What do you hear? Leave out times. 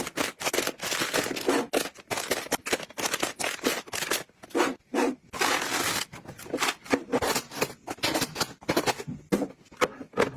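Unopened aluminium drink cans, and later small glass bottles, set one by one into a plastic storage bin: a busy run of quick clacks, knocks and clinks, with plastic scraping as things are pushed into place.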